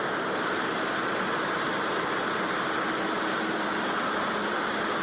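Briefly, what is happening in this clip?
John Deere PowerTech 4.5 L four-cylinder turbocharged diesel running steadily and loud, driving a 100 kW MTU standby generator under load from a portable load bank.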